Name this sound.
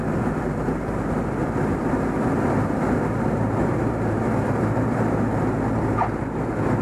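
aircraft engine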